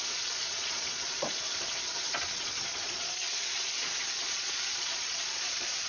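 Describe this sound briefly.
Fish frying in hot oil in a steel kadai. It starts as a lighter sizzle with a few clicks of the spatula.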